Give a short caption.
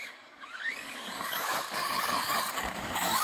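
Arrma Kraton 4S RC truck's brushless motor whining high as it makes repeated fast runs, the pitch rising and falling with each burst of throttle and braking.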